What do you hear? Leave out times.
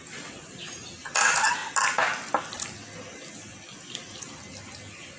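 Tableware clattering.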